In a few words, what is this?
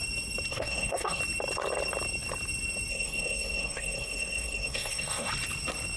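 food preparation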